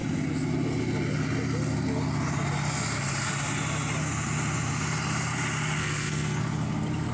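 T-72 tank's V12 diesel engine running loud and steady as the tank drives across a dirt field.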